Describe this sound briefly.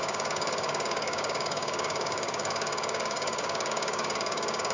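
Film projector running: a steady, unchanging mechanical clatter and whirr from its film-advance mechanism and motor.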